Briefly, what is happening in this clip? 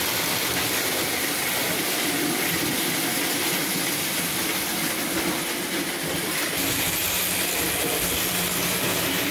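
Several vintage Märklin model trains running at once, a steady mix of small electric motors and wheels rolling over metal track.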